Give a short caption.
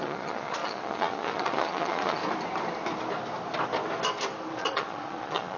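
Komatsu PC78MR-6 compact excavator's diesel engine running steadily while its hydraulic bucket digs, with frequent sharp clanks and scrapes of the steel bucket against rocks and rubble coming in clusters.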